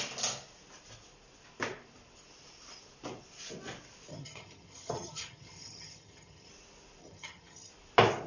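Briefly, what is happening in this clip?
Knife tapping on a wooden board and pieces of dough being laid into a metal baking tray: scattered knocks.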